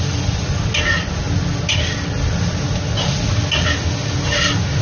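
Tempeh and petai beans sizzling in a wok while a metal spatula stirs them, scraping and clinking against the wok about five times, roughly once a second.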